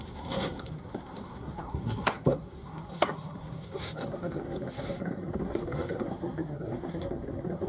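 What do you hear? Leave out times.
Hand rubbing and filing on a workpiece, scratchy and uneven with occasional sharp clicks.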